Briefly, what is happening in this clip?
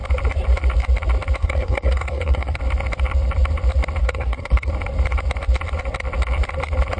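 Steady wind and riding noise on a bicycle-mounted camera's microphone, sped up fourfold, giving a constant low rumble.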